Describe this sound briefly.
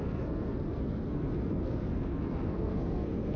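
Car driving at a steady speed: a continuous low rumble of tyres on the road and the engine, with some wind noise.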